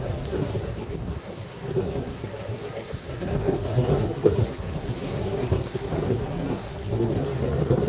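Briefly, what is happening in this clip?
Wind buffeting the microphone.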